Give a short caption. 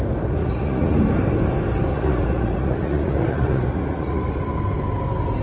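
Interior running noise of an Alstom Metropolis C830C metro train car: a steady rumble of wheels and running gear.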